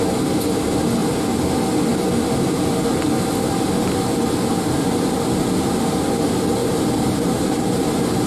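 Steady rushing hum of a laboratory fume hood's exhaust airflow.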